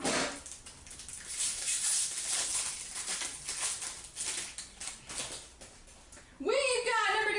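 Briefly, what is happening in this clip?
Cardboard box and card packaging being handled and opened by hand: a string of light taps, knocks and clicks.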